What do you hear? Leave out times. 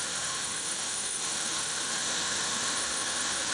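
Turbine helicopter running on the ground, a steady rushing noise with a thin high whine, unchanging throughout.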